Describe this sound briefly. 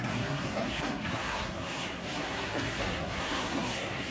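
Container-laden freight flat wagons rolling past, a continuous rumble of wheels on rail broken by repeated sharp clacks as the wheels cross rail joints.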